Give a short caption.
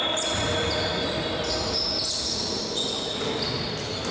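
Basketball being dribbled on a wooden gym court during live play, with players' voices, in a large sports hall.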